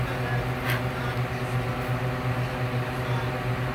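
Steady low electrical hum with a buzzy row of overtones, unchanging throughout, with a faint click about a second in.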